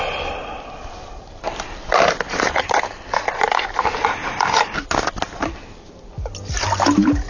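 A quick run of clicks and rattles as small camp gear is handled, then water poured from a plastic bottle into a small cooking pot near the end.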